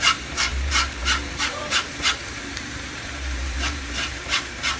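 A lime being zested on a flat metal hand grater, rasping in short even strokes about three a second, with a break of about a second and a half midway before the strokes resume.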